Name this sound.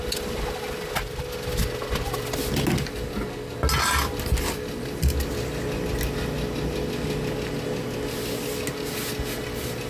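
desoldering pump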